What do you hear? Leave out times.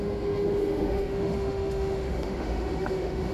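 Airliner cabin noise as the jet rolls out on the runway after landing: a steady rumble of engines and wheels, with a faint tone slowly falling in pitch as the aircraft slows.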